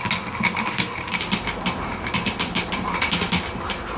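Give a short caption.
Hand-cranked wooden cam mechanism: a lobed wooden cam wheel turning against a wooden follower, making quick runs of irregular wooden clicks and clacks as the follower rides over the lobes.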